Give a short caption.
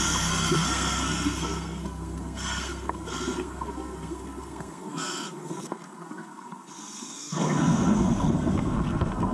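Scuba diver breathing through a regulator, heard underwater: hissing inhalations.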